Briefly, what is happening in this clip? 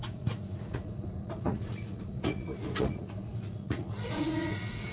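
Small clicks and knocks of parts and fittings being handled inside an opened dialysis machine, over a steady low hum.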